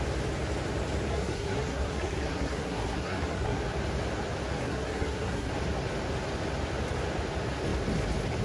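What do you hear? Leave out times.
Steady low engine and road rumble heard from inside a vehicle's cab cruising at highway speed, with a faint steady hum over it.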